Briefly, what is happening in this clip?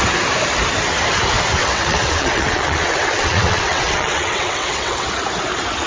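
Water rushing steadily, with wind buffeting the microphone in irregular low gusts.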